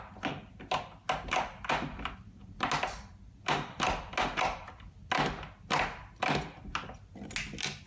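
Thumb-turn knob of a box-shaped rim lock on a door being worked over and over, giving a run of sharp clicks and clunks at uneven spacing, about two a second, fading near the end. The lock will not open to let the people inside out.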